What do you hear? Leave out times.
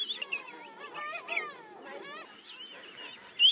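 King penguin colony calling: many birds at once, their calls overlapping and sliding up and down in pitch.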